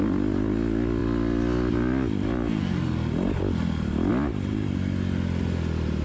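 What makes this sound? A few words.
dirt bike engine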